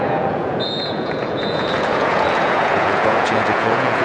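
Referee's whistle blown in two short blasts about a second in, signalling half-time, over the steady noise of a football stadium crowd.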